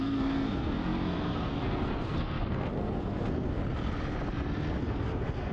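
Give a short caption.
Honda ATV engine pulling under load.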